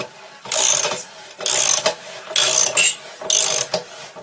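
Ratchet wrench being swung back and forth to tighten a vise screw under heavy load, its pawl clicking in a short burst on each stroke, about one burst a second.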